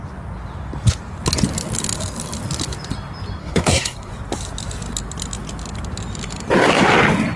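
Stunt scooter clattering on a concrete skatepark ramp: a few sharp clicks and knocks of the wheels and deck, the loudest about four seconds in, then a short rush of handling noise near the end.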